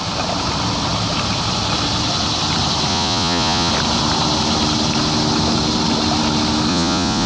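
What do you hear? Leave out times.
Evening marsh ambience.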